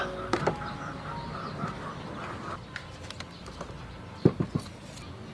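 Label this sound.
rooster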